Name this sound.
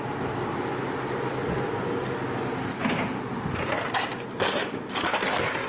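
vending machine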